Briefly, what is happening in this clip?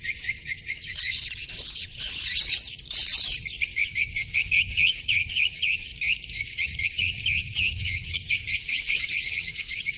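Dense, high-pitched bird twittering and chirping, many quick calls overlapping.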